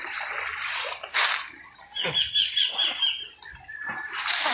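A bird singing a quick trill of repeated high notes about two seconds in, with a brief rustling noise a little before it.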